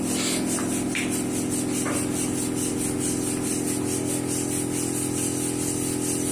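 Wooden rolling pin rolling out soft paratha dough on a round board: soft rubbing strokes with a few light taps, over a steady background hum.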